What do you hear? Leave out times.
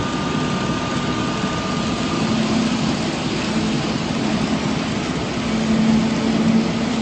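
N-scale model freight train running along the track: the locomotive's small electric motor hums steadily over a fine, rapid rattle of the little wheels on the rails.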